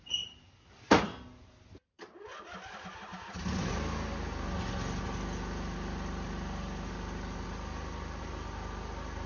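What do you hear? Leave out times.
Quick regular clicks and metal clanks of a riding lawn mower being put back together.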